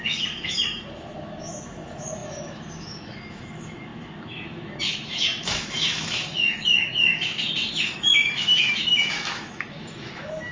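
Parakeets chirping: a few short high calls near the start, a longer run of quick repeated chirps through the middle, and another short burst near the end.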